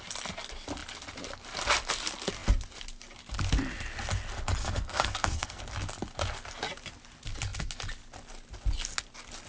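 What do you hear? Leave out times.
Plastic shrink wrap being torn and peeled off a cardboard trading-card box, crinkling, mixed with knocks and thumps as the box is handled and opened.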